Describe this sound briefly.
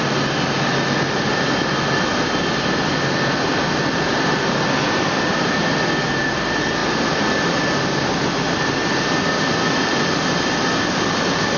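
No-twist welding wire coiler running steadily as it lays wire down into a carton: a loud, even machine noise with a steady high-pitched whine running through it.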